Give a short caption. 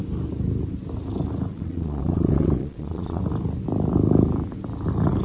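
Grey long-haired cat purring steadily and contentedly, the purr swelling and easing in an even rhythm with its breaths.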